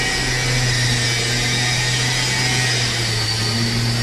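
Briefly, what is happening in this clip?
Electric circular saw running steadily: a low motor hum with a high blade whine above it, shifting slightly in pitch a couple of times.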